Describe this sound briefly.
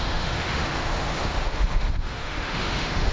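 Aircraft engines running, loud and steady.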